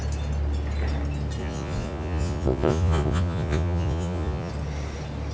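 Beer glass set down on a glass-topped table: two sharp clinks just before two and a half seconds in, over a low steady hum.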